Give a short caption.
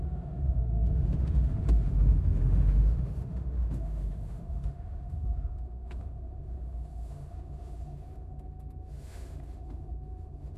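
Lada Niva 4x4's 1.7-litre four-cylinder petrol engine and drivetrain heard from inside the cabin while driving in low-range gearing.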